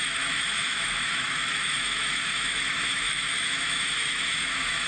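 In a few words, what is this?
snowmobile engine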